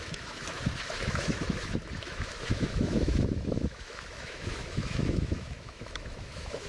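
Wind buffeting the microphone in uneven gusts, over water rushing and splashing along the hull and outrigger float of a Wayland Ursus IV sailing kayak under way.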